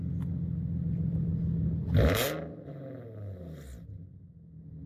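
Nissan 350Z HR's 3.5-litre V6, fitted with ISR test pipes, idling. About two seconds in the throttle is blipped sharply, and the revs fall back over the next couple of seconds.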